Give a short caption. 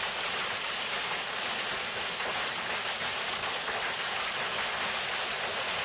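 Hailstones and heavy rain falling hard, a loud steady hiss of countless small impacts on the ground and a wooden deck.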